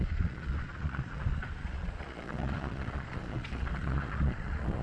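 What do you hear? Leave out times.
Wind buffeting the microphone, a loud, uneven low noise that swells and drops in gusts.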